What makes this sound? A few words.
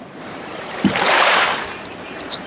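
water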